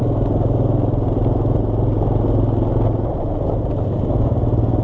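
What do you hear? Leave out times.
Honda ATV engine running under way at a fairly steady speed, heard from on board the quad, its pitch rising and falling slightly as the throttle changes.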